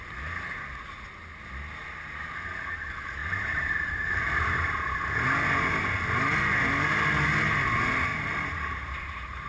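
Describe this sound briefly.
Snowmobile engine running under the rider as it climbs through the snow.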